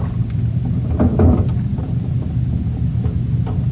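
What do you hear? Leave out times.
Bruder plastic toy garbage truck being handled and tipped, its load of cardboard scraps and small plastic pieces dumped onto a carpet.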